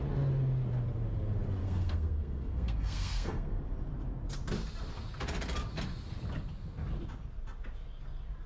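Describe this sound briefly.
Old electric tram running, heard from the driver's cab.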